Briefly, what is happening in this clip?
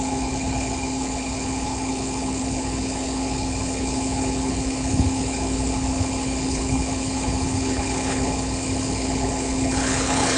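Belt-driven grinding wheel running with a steady hum while the edge of a leaf-spring steel cleaver is pressed against it, giving a high hissing grind.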